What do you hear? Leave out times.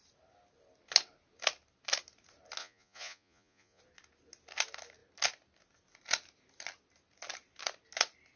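Stickerless 3x3 speed cube being turned by hand: a string of sharp plastic clicks and clacks as its layers are flicked. They come in irregular bursts.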